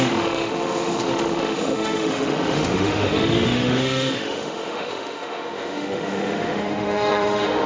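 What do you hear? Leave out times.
Engines and propellers of large radio-controlled model airplanes.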